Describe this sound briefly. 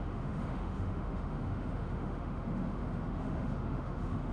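Steady running rumble of a JR East GV-E400 diesel-electric railcar heard from inside the passenger cabin, the engine, traction drive and wheels on the rails mixing into one even noise.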